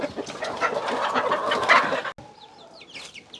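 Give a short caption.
Chickens.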